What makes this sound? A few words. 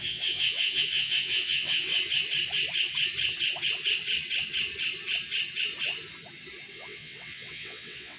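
animal call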